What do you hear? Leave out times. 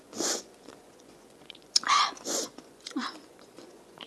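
Close-up chewing and crunching of a mouthful of panipuri, irregular wet crackles and bites.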